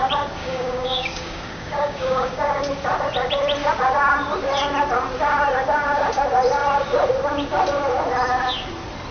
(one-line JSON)
{"title": "Nullatanni, Munnar, Kerala, India - dawn Munnar - over the valley", "date": "2001-11-05 14:59:00", "description": "dawn Munnar - over the valley part one", "latitude": "10.09", "longitude": "77.06", "altitude": "1477", "timezone": "Asia/Kolkata"}